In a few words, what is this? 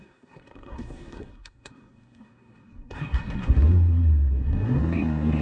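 snowmobile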